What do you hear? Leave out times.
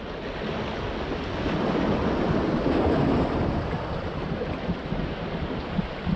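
Sea waves washing in among the large stones of a rock breakwater.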